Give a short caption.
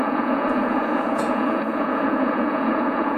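Lafayette LMS-40 AM/SSB CB radio's receiver putting out steady static through its speaker with no station on the channel, with faint steady tones in the hiss.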